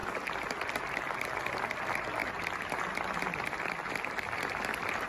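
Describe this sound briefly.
Audience applauding: many hands clapping in a dense, steady clatter.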